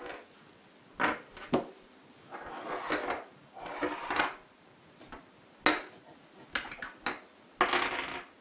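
Plastic linking cubes being picked up and handled on a wooden tabletop: a string of irregular short clicks and brief rattles.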